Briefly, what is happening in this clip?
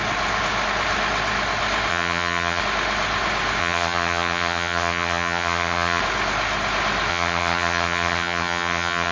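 Cummins ISC 8.3-litre inline-six turbo diesel of a Ford L8000 dump truck idling steadily.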